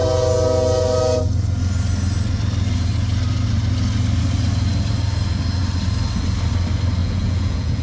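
A CSX freight train's diesel locomotive horn sounding a held chord that cuts off about one and a half seconds in, followed by the steady low rumble of the locomotives and freight cars passing close by.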